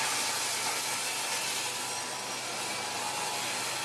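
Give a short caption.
Aluminum-plastic film separation recycling machine running: a steady drone of its motors and blower with a continuous hum.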